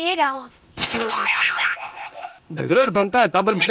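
A man laughing loudly and theatrically: a short wavering voiced laugh, a breathy wheezing stretch about a second in, then loud voiced laughter again near the end.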